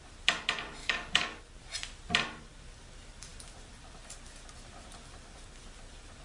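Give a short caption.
Chef's knife clicking and scraping against a cutting board in irregular bursts while an onion is peeled.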